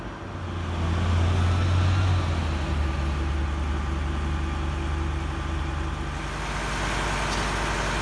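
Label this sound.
fire truck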